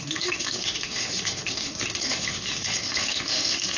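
Cumin and ajwain seeds sizzling in hot oil in a steel kadhai: a steady faint hiss with a few small clicks.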